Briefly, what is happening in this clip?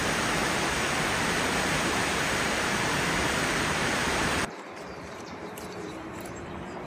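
Fast-flowing mountain river rushing over rocks.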